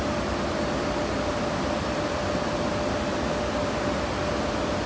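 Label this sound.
blower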